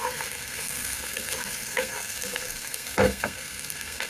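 Chopped ginger, garlic and green chillies sizzling in hot oil in a non-stick wok as a spatula stirs them, with a few clicks and one louder sharp knock about three seconds in.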